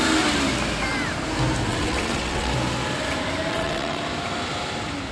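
Steady outdoor street noise with vehicles going by, slowly fading toward the end.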